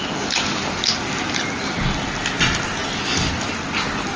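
A person chewing a crunchy puffed-rice ball with the mouth close to the microphone, giving a few scattered crisp crackles.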